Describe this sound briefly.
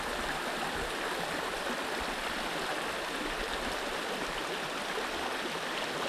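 Shallow stream rushing over rocks: a steady, even rush of water.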